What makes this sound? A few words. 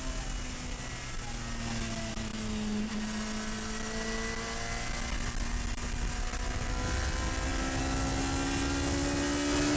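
race car engine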